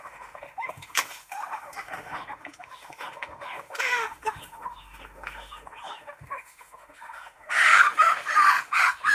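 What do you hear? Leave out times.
A pen of poultry, mostly Muscovy ducks, calling in continual clucking chatter.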